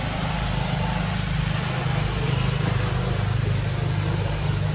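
An engine running steadily, a low hum with a faint hiss over it.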